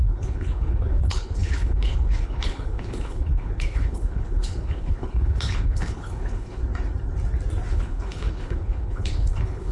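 Irregular wet clicks and squishes of eating by hand, as fingers mix rice and meat on a plate, over a steady low hum.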